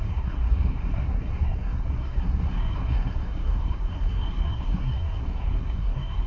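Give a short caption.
Steady low engine rumble from harbour vessels working across the water, with a thin high whine held steady above it.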